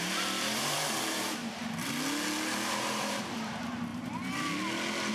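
Mud-bog truck engine revving hard in the mud pit, its pitch dipping and climbing again several times as the driver works the throttle, over a constant wash of noise from spinning tyres and churned mud.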